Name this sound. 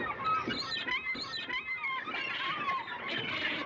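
gull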